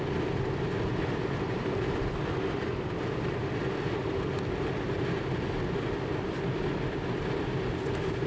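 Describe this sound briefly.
Steady road and tyre noise with a low hum inside a 2010 Chevy Cobalt's cabin as it drives a snow-covered highway.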